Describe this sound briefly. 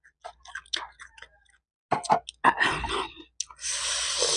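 Close-miked eating sounds: boiled chicken being torn apart by hand and chewed, with small wet clicks and smacks.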